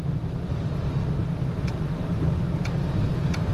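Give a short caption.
Beech 18's twin radial engines and airframe heard inside the cockpit through a landing.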